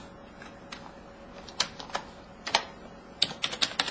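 Keystrokes on a computer keyboard as an email address is typed: a few scattered taps at first, then a quick run of keys near the end.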